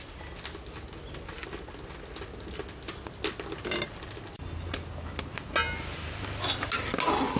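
Scattered light clicks and taps from handling food and utensils, sparse at first and busier and sharper in the second half, over a faint low hum.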